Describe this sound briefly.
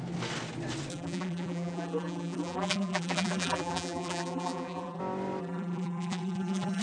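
Rally car engine heard from inside the cabin at stage speed.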